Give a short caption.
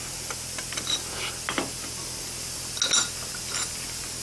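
Scattered light metal clinks and knocks as a hot steel hardy tool is handled, lifted out of the anvil block and laid on the anvil face.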